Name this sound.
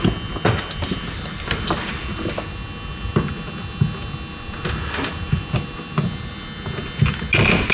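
cordless drill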